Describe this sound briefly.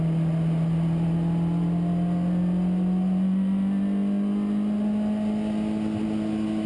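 Race car engine running hard, heard from inside the cockpit.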